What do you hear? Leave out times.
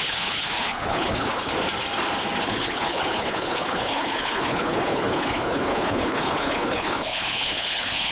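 Old circular sawmill running: the spinning saw blades and the log carriage travelling on its rails as a squared log is fed through.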